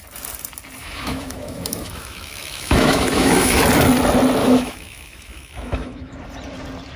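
Electric mountain bikes riding a dirt trail: tyres rolling and crunching over dry dirt with a steady low hum. It grows louder as a rider passes close, from about two and a half to four and a half seconds in.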